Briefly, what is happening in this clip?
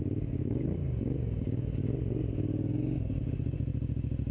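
Kawasaki KFX700 ATV's V-twin engine running loud through an aftermarket Muzzy Super Pro exhaust.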